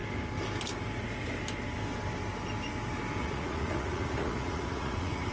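Trane gas furnace's draft inducer motor running at the start of the ignition sequence: a steady hum with a thin high whine. A few light clicks from a tool bag being handled.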